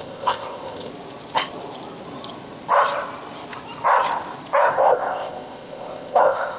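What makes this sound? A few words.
dog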